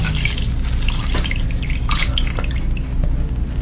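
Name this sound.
water splash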